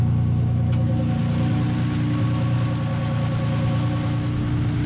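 Turbocharged VQ35HR 3.5-litre V6 running at a steady idle, with a single sharp click about a second in.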